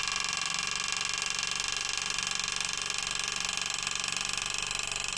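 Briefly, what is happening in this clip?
Power-assisted engraving graver buzzing with rapid, even strokes as it cuts a line into brass.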